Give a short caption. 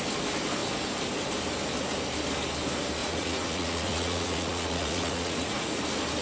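High-voltage arcs crackling and hissing steadily inside a plasma display panel, fed about 2 kV from a stack of two microwave oven transformers.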